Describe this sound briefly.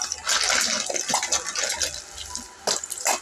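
Liquid poured into a stainless steel bowl of crumbly pie-dough mixture, splashing and dripping.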